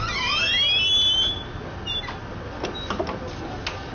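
A door creaking open: a high squeal from the hinges that rises in pitch and levels off after about a second and a half, followed by a few faint clicks.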